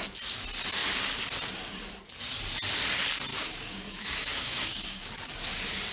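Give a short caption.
Velcro (hook-and-loop fastener) being ripped apart over and over by two people.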